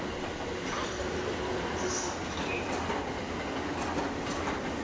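E217 series electric train running over the station's points, its wheels rumbling and clicking over rail joints. A brief high wheel squeal comes about halfway through.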